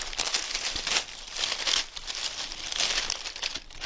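Dry fallen oak leaves rustling and crackling as a hand moves among them, handling the body of a shot western gray squirrel; an uneven run of short crinkles.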